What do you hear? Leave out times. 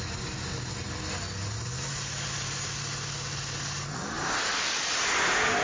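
Pickup truck engine held at raised revs on the drag strip start line.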